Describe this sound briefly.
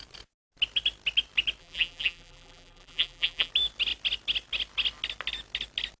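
Birds chirping in fast, even runs of short high chirps, broken several times by sudden total silences where the recording is cut.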